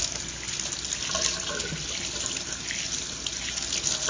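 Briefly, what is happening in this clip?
A kitchen tap running into the sink.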